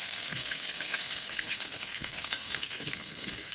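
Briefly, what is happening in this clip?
Sliced garlic sizzling loudly in hot oil in a wok, stirred with a wooden spatula.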